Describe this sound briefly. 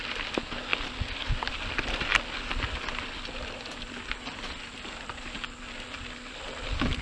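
Mountain bike rolling along a dirt singletrack: tyres crackling over dirt and gravel with many small clicks and rattles, and occasional low thumps.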